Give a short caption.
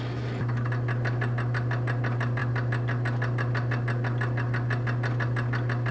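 Metal lathe running with a steady motor hum while a copper electrode is turned and thread-cut.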